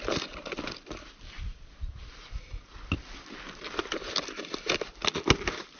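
Dry leaves and twigs crackling and crunching in an irregular run of small snaps, with one louder snap near the end.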